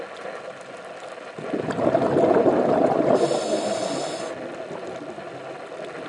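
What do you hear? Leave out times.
Scuba diver's breathing heard underwater through the regulator.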